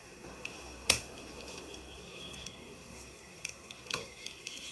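Handling sounds of small hard parts: one sharp click about a second in, then a few lighter clicks and taps as the soldering iron's barrel, handle and cable are fitted together.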